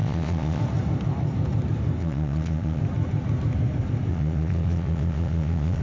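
Chevrolet Corvette's V8 idling, a steady low rumble with an even pulse from its exhaust.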